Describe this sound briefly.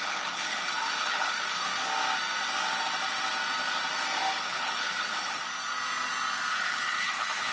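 Abrasive cut-off saw's disc grinding through a steel truck axle shaft.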